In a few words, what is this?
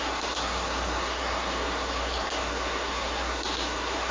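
computer mouse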